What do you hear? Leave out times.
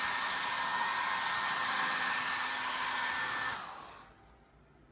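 Hair dryer blowing air into an upturned cup pressed onto wet alcohol ink, running steadily with a high whine.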